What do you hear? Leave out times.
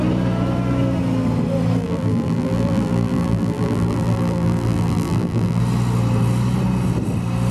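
Liebherr L538 wheel loader's diesel engine working hard as it drives up and across a grass silage clamp.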